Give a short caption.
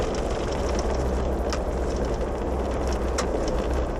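Steady road noise of a vehicle driving on a snowy gravel road: a low rumble of engine and tyres with a rough hiss from the road surface, and a few sharp ticks.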